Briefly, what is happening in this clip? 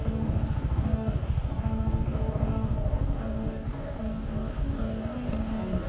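Royal Enfield Hunter 350's single-cylinder engine running through its stock exhaust at low speed, a fast, even beat of exhaust pulses.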